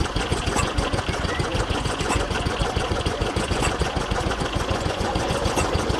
Static engine ... Wolseley WD2 1947 engine ... last used on an agricultural lifter for moving bales ...
York, UK, 25 July 2017